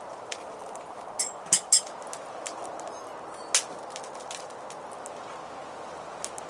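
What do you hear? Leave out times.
Sharp metallic clicks and clinks of hand pliers gripping and bending the red-hot horns of a forged railroad-spike dragon head held in a vise.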